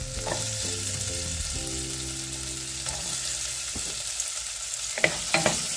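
Diced onion sizzling in melted butter with garlic and ginger in a saucepan. From about five seconds in, a wooden spoon stirs it, with sharp knocks and scrapes against the pot.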